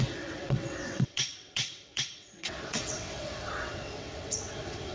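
Hammer blows on an old sledgehammer head, setting it into the ground as a makeshift anvil: about seven sharp, ringing strikes in the first three seconds, then they stop.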